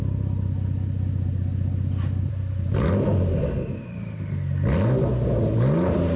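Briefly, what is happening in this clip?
The 2014 Ford Taurus SHO's twin-turbo 3.5 L EcoBoost V6 is running on its current exhaust, mufflers cut off.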